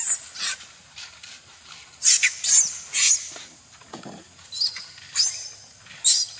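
Young macaque screaming in repeated short, high-pitched shrieks while an adult grabs and holds it, distress cries.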